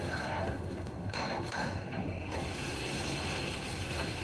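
Steel spatula scraping under and turning a dosa on a hot non-stick tawa, with two sharp clicks a little over a second in. From about halfway through, the flipped dosa sizzles steadily on the hot pan.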